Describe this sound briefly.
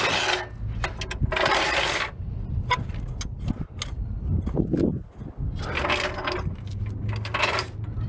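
Steel hydraulic floor jack being worked and moved on concrete under a lifted car.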